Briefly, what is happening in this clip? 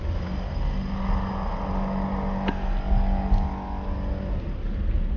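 A car passing by.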